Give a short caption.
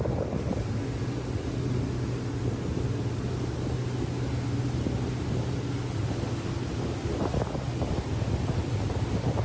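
Wind buffeting the microphone over the rush of a boat's churning wake and choppy water, with the boat's engine as a steady low drone underneath.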